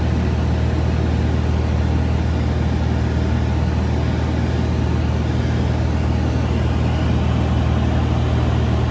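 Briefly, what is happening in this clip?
Van's RV-10 light aircraft's piston engine and propeller running steadily in cruise, a loud, even low drone heard inside the cabin.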